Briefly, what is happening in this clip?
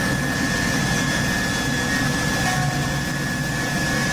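Small Kubota tractor's engine running steadily under load, driving a front-mounted snowblower that is throwing snow, heard from inside the cab. A steady high whine sits above the engine sound.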